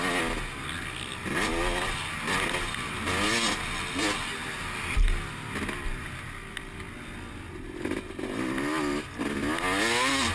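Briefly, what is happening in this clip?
Dirt bike engine revving hard and dropping off again and again as it is ridden around a motocross track, heard from the rider's helmet.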